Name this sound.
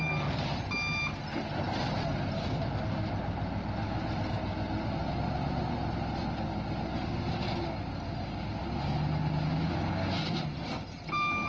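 dump truck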